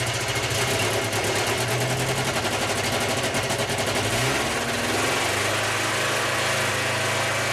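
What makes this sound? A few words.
aircraft engine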